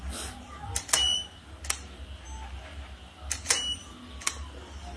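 Camera shutter clicking a few times at irregular intervals during a photo shoot, some clicks followed by a short high beep, over a faint low hum.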